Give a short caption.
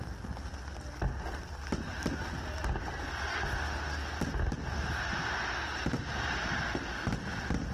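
Fireworks display: shells bursting in a rapid, irregular series of bangs.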